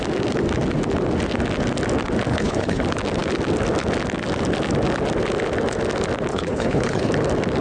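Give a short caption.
2007 Triumph Sprint ST 1050's three-cylinder engine running steadily at road speed, largely buried under wind rushing over the microphone.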